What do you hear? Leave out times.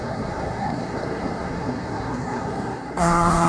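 Radio-controlled aerobatic model airplane's engine running in flight, heard at a distance.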